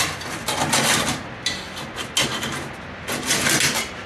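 Steel band saw blade scraping and rubbing against the saw's wheels and blade guides as it is worked off, in several short bursts, the sharpest right at the start. The old blade is being removed because it no longer cuts properly.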